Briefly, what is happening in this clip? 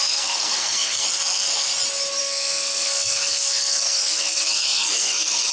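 Axminster Trade AT406SS scroll saw running, its reciprocating blade cutting through a thin wooden panel with a steady buzz and a constant hum.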